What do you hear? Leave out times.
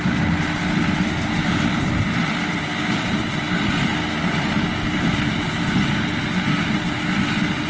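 Ford tractor engine running steadily as it drives a John Deere small square baler through barley straw.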